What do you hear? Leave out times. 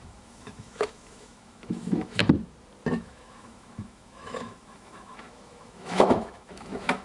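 Objects being set down and slid about on a heavy concrete tray and a wooden nightstand: a crystal tower and a small smart display.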